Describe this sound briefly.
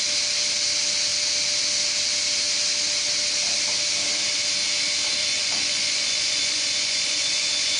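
Sliding table panel saw running steadily while a rough-sawn board is cut to length, with an even whooshing hiss from the spinning blade and motor.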